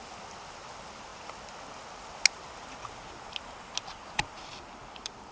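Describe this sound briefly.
Cold Steel Voyager folding knife with a Tri-Ad lock being drawn from a pocket and opened, heard as a few sharp clicks and handling knocks as the blade swings out and locks. A steady rushing noise runs underneath.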